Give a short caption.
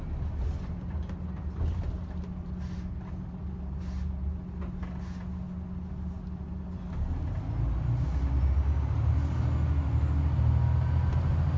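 Scania N94UD double-decker bus on the move, heard from inside the passenger saloon: a steady low engine drone with body rattles and clicks.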